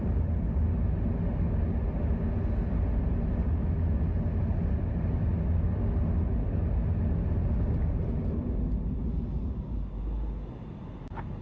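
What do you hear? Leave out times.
Steady low rumble of road travel from the moving vehicle carrying the recorder, with wind and rolling noise.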